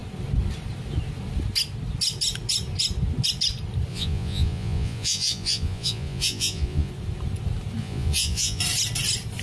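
Common myna chick giving short, harsh begging calls in quick runs of several at a time, busiest near the end while it gapes for food.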